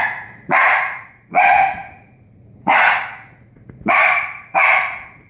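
A puppy barks six times: loud, separate barks of about half a second each, with a longer pause near the middle.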